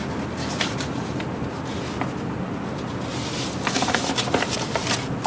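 Sheets of printed paper rustling and being handled, with scattered short clicks that come thicker in the second half, over a low steady room hum.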